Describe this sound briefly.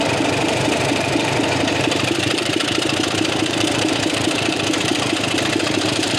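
Diesel locomotive engine working hard as it hauls a train of coaches away.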